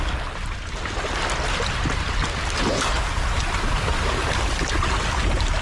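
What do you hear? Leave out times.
Wind buffeting the microphone over estuary water lapping at the marsh edge.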